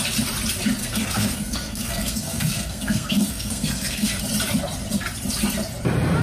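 Kitchen tap running into a sink, with small irregular splashes.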